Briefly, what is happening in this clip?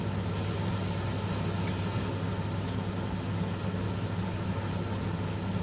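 A steady low machine hum that does not change, with a few faint light clicks.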